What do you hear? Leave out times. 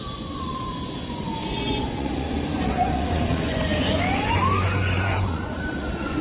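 Fire engine siren wailing.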